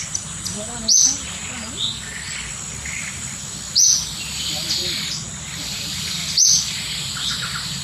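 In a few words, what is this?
bird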